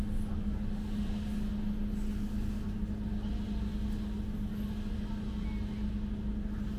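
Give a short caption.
Riding inside a moving London bus.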